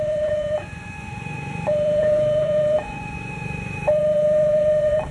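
Railway level-crossing alarm sounding its plain two-tone warning: a low tone and a higher tone alternate, each held about a second. The alarm signals that a train is approaching and the barriers are closing.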